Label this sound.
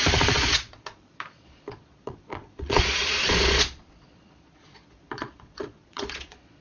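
drill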